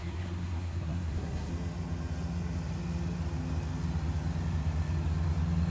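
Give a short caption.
John Deere 2025R compact tractor's three-cylinder diesel engine running steadily while it pulls a Frontier GM1072 rear finish mower cutting tall grass.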